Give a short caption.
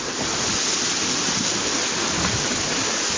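Wind buffeting the microphone and water rushing and splashing along the hull of a racing sailboat under way at sea.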